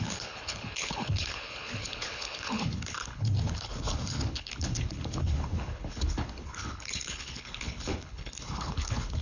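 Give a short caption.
Long-haired Chihuahua crunching and chewing a crisp low-temperature-dried beet chip: a quiet run of irregular crunches and mouth clicks.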